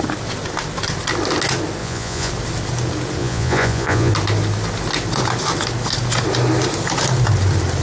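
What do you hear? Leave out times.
Small irregular clicks and taps of plastic RC car parts being handled and pushed into place on the front drivetrain of a Tamiya TT01, over a faint low hum.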